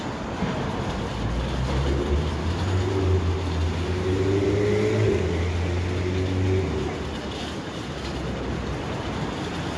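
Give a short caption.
Steady road-traffic noise.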